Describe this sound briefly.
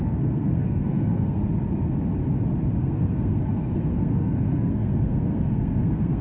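Steady cabin noise inside a Boeing 737-900ER in flight: an even, loud rush of airflow and drone from its CFM56-7B turbofans, heaviest in the low end, unchanging throughout.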